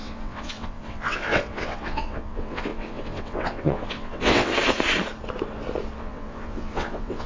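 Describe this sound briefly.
Close-miked eating sounds: a person biting and chewing food, with many small clicks and several brief louder bursts. A steady low hum runs underneath.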